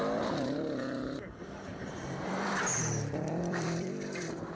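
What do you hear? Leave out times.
Rally car engine at full throttle on a gravel stage, its pitch climbing and dropping several times with gear changes and lifts as the car approaches fast, over gravel and tyre noise.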